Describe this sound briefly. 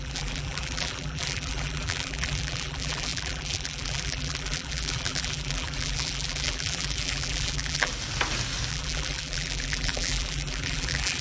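Gochujang-marinated pork belly sizzling on a foil-lined tray over a gas flame, stirred and pushed around with a plastic spatula.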